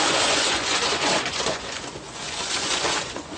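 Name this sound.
packaging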